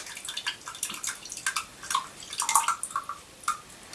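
Canned French onion soup pouring from the opened tin onto minced beef in a bowl: a run of irregular wet splats and drips that stop about three and a half seconds in.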